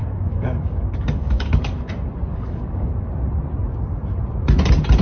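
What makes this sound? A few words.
punching bag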